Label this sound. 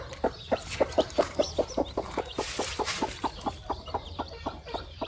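hen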